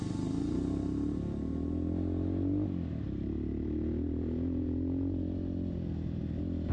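Rusi KRY 200 dirt bike engine pulling under acceleration, its pitch climbing, dropping at a gear change about three seconds in, then climbing again before holding steady.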